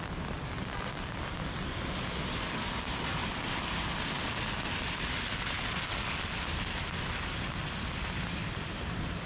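Steady rain falling on an umbrella held overhead, with many small drop ticks. A hiss of tyres on the wet street swells and fades through the middle. A low rumble runs underneath.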